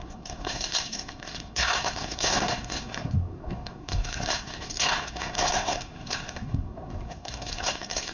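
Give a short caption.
Foil wrappers of 2018 Topps Gold Label baseball card packs crinkling and tearing as they are ripped open and handled, in a string of short, irregular crackly bursts.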